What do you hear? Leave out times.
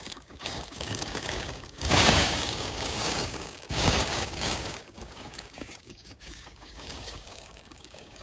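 A thin plastic bag crinkling in several loud bursts.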